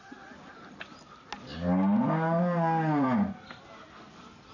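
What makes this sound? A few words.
cow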